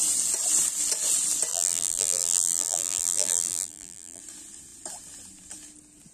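Sliced onions and ground spices sizzling in hot oil in a metal kadai, stirred with a metal spatula that scrapes and taps the pan. About four seconds in the sizzle cuts off suddenly, leaving a much quieter stretch with a few faint taps.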